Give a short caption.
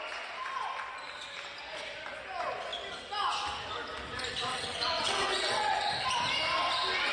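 Basketball game sounds in an echoing gym: a ball dribbled on the hardwood floor, short squeaks from sneakers, and players and spectators calling out.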